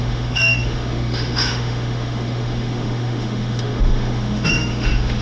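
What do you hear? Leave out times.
Kitchen background: a steady low hum from running equipment.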